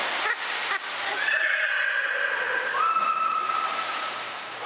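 A big splash as a person jumps into a swimming pool, then water churning and sloshing. From about a second in, long high-pitched cries are held over the water noise.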